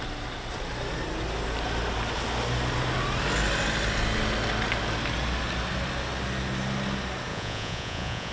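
A pickup truck's engine running at low speed as it drives slowly past and away, a steady low hum that swells slightly near the middle and then eases.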